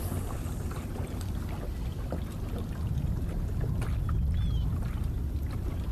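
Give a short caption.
Wind rumbling on the camera microphone.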